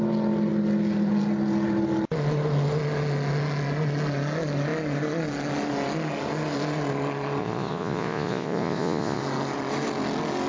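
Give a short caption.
Vintage hydroplane race boats' big-block engines with open exhaust running hard at speed, a loud, steady engine note whose pitch slowly falls.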